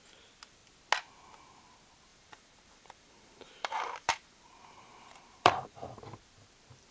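Hard plastic toy starship, a Jazwares Micro Galaxy Squadron Inquisitor Transport Scythe, being handled: a few sharp plastic clicks and knocks as its folding wing is moved, the loudest about five and a half seconds in.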